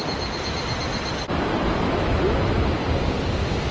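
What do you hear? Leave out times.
Mountain stream rushing steadily.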